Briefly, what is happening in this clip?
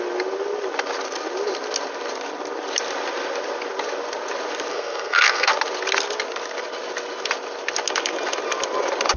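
Tools and engine parts being handled during reassembly: scattered clicks and knocks.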